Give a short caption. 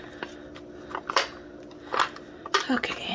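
Thin aluminium foil loaf pan flexing and popping as a solid wax-melt loaf is worked loose from it.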